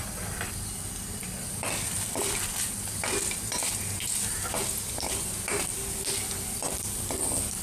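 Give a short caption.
Steel spoon stirring and scraping dried red chillies and coriander seeds being lightly fried in a little oil in a kadhai, over a faint steady sizzle.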